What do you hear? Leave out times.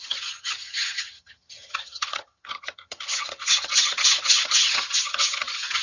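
Hand sanding with abrasive paper.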